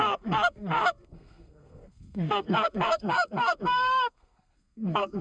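Goose honks: a few short honks, then a rapid run of them, one longer steady honk about three and a half seconds in, and two more short honks near the end.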